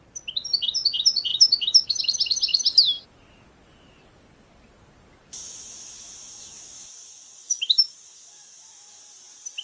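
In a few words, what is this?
songbird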